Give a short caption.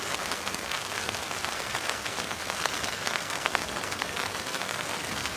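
Steady rain falling on a tarp shelter overhead.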